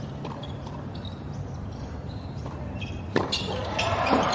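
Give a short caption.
A tennis ball bounced a few times on a hard court before a serve.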